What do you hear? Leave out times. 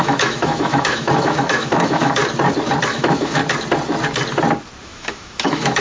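Domestic sewing machine stitching a plastic teether onto fabric. A few scattered clicks come first.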